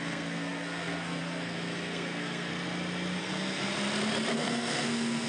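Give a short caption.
Pro stock pulling tractor's turbocharged diesel engine running flat out on a pull.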